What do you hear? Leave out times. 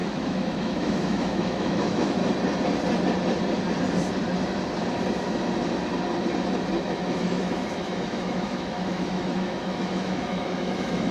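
Covered hopper cars of a Union Pacific freight train rolling past steadily, their steel wheels running on the rails with a few faint clicks.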